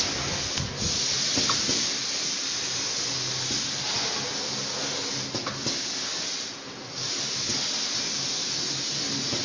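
Automatic screen printing machine for rectangular buckets running in full-automatic mode: a steady hiss of air with a faint low hum. The hiss drops briefly about two thirds of the way through, and faint clicks come about every four seconds as the machine cycles.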